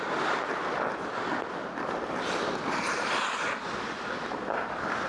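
Ice-skate blades scraping and gliding on rink ice, with wind rushing on a camera worn by a moving skater; a single sharp click, like a stick tap on the ice, about a second in.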